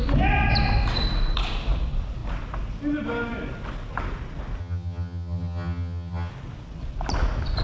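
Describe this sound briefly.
Table tennis hall between points: voices calling out.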